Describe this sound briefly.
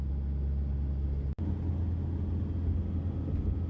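Heavy truck's engine and road noise heard from inside the cab while driving, a steady low drone.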